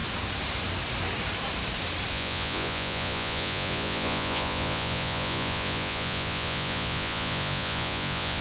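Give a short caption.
Steady outdoor ambience.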